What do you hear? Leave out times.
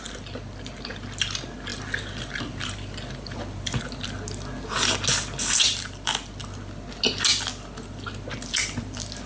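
Eating at a glass bowl of noodle soup: a metal spoon and fork clink now and then against the glass, between chewing and slurping of noodles.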